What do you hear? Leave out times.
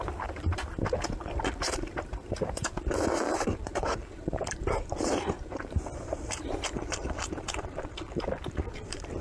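Noodles in broth being slurped and chewed close to the microphone.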